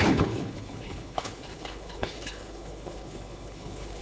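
Metal cell door hardware: a clunk just after the start, then a few faint clicks, as of a bolt and lock being worked after the door has slammed shut.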